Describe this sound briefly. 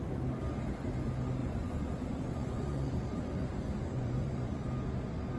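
Hitachi Class 802 bi-mode train moving along the platform, a steady running noise with a low hum from its traction equipment.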